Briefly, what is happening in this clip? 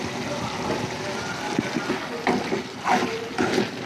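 Ivy gourd curry sizzling in an aluminium kadai.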